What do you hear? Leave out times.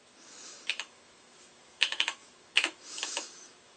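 Typing on the keys of a Tandy TRS-80 Model 100 keyboard.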